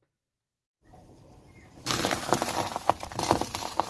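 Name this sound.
tyre crushing bread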